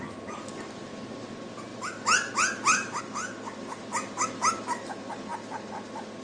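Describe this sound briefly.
Three-week-old English bulldog puppy whimpering and squealing.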